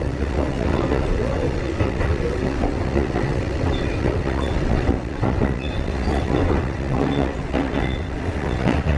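Running sound heard inside a Kotoden 1300-series electric train car (ex-Keikyu 1000 series) under way: a steady rumble of wheels and running gear, with scattered clicks of the wheels over rail joints.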